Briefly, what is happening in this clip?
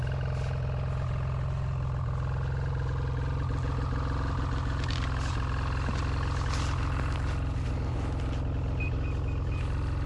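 Snowmobile engine idling steadily, with a few light clicks.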